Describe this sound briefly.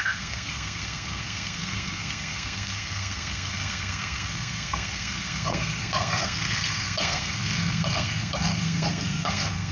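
A slotted metal spatula scraping and clacking against a metal wok while squid and green chillies sizzle in oil.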